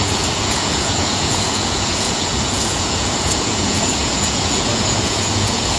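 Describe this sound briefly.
Steady rushing noise of the swollen Sutlej river in flood, an even, unbroken roar with a low rumble underneath.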